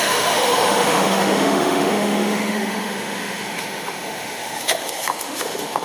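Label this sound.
vehicle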